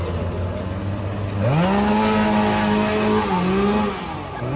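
Gas chainsaw idling, then revved up about one and a half seconds in, held high for about two seconds with a brief dip, and let back down to idle, with another short rev near the end.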